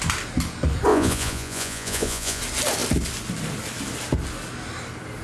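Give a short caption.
Plastic shrink wrap crinkling and tearing as it is stripped off a sealed trading-card box, with irregular crackles, clicks and light taps of the box being handled.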